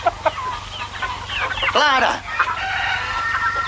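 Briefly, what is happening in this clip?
Farmyard chickens clucking and squawking, with rooster crowing.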